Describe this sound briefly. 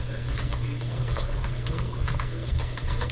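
Typing on a computer keyboard: an uneven run of key clicks as a word is typed in, over a steady low hum.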